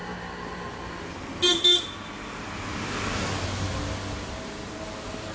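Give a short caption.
Street traffic: motor vehicles pass, their engines swelling and fading several times.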